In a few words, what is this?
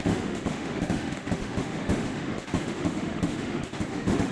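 firecrackers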